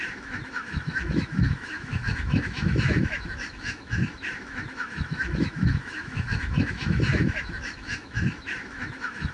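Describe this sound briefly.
A large flock of domestic ducks quacking, with many calls overlapping without a break.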